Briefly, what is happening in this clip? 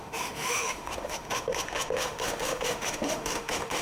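Wire hand whisk beating a liquid mix of eggs, sugar and oil in a ceramic mixing bowl.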